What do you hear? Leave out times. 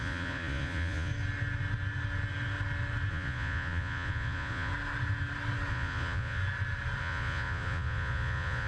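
1981 Arctic Cat El Tigre 6000 snowmobile's 500cc two-stroke engine running at high, steady racing revs.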